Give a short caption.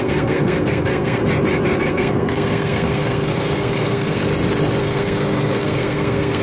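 Laser engraving machine raster-engraving a rubber stamp sheet: the head's drive buzzes in a fast, even pulse over a steady hum from the machine's fan and air supply.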